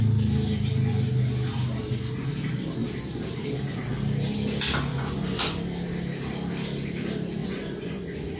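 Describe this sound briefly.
Crickets chirping steadily in a continuous high-pitched chorus.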